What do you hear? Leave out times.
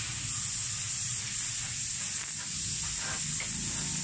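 Spray gun hissing steadily as it lays on a coat of urethane red paint, with a high whistle over a low rumble.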